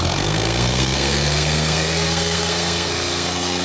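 Diesel tractor engine under heavy pulling load in a tractor tug-of-war. Its engine speed climbs over the first couple of seconds, then holds steady.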